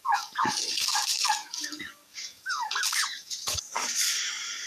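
Domestic turkeys making short high calls in quick runs, about a second in and again near three seconds, with some rustling between.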